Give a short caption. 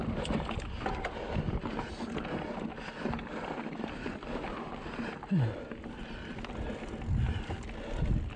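Mountain bike ridden over a rough trail: a steady rush of wind on the microphone with scattered knocks and rattles.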